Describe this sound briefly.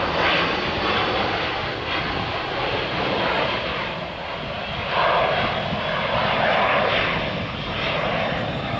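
Boeing C-17 Globemaster III's four turbofan engines during a slow, low flypast: a continuous jet rush with a thin, steady high whine on top. The deep low rumble grows stronger in the later part while the whine fades out.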